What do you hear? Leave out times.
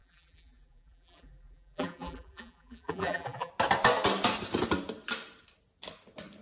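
Hard plastic container being handled and its lid pried open.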